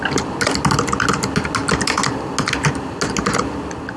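Typing on a computer keyboard: a quick, uneven run of key clicks lasting about three seconds, then a couple of single clicks near the end.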